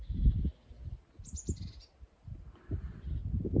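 A small bird chirping outdoors: a faint high call early on, then a quick run of high notes about one and a half seconds in, over low rumbling noise.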